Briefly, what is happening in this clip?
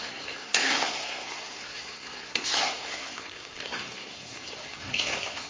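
Prawn and Malabar spinach chorchori sizzling in a pan.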